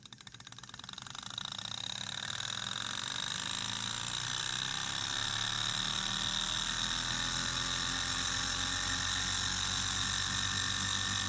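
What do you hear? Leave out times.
Small model Stirling engine started by a flick of its brass flywheel, its clicking quickening into a fast, steady mechanical running with a high ringing tone.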